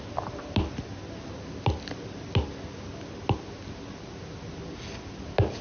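Stylus tapping on a tablet's glass screen while working the drawing app's menus: six sharp, irregularly spaced clicks.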